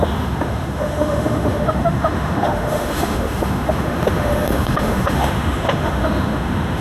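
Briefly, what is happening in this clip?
Chickens clucking, short soft calls repeated over and over as they feed on a pile of fresh grass clippings.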